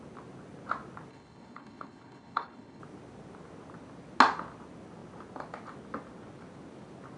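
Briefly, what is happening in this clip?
Plastic back cover of an Advan Vandroid E1C Pro phone being pried off with a plastic opening pick: a string of sharp clicks as the cover's clips snap loose.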